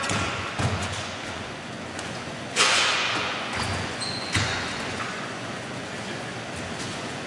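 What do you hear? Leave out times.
Indoor basketball game: a basketball bouncing repeatedly on a wooden gym floor, with brief sneaker squeaks and players calling out, all echoing in the hall.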